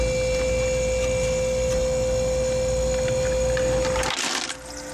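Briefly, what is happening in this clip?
Portable ice maker at work: a quick run of light clicks and clatters as ice cubes drop off the prongs.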